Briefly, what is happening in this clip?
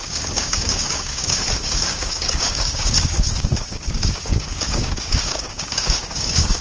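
Hoofbeats of ridden horses cantering over grass pasture, heard from the saddle of one of them.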